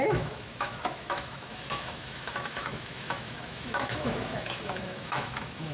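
Vienna sausages, onion and bell peppers stir-fried in a nonstick wok, tossed with two wooden spatulas: a steady sizzle with irregular clacks and scrapes of the spatulas against the pan.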